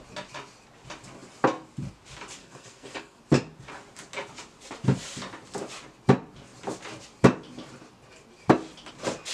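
Wooden rolling pin rolling out thin pizza dough on a floured wooden table, rubbing over the dough with a sharp wooden knock every second or two as it bumps the tabletop.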